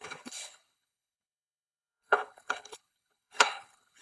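XLR cable plug pushed into a combo input on a Behringer UMC404HD audio interface: a brief rustle of the cable, then four sharp clicks and knocks of the connector against the panel and seating.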